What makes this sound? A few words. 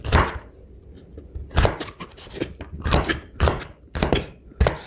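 knife chopping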